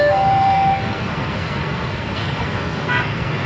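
Railway level-crossing warning alarm sounding its two alternating tones, low then high, and stopping about half a second in as the crossing clears. Motorbike engines run steadily underneath, with a short horn toot about two and a half seconds in.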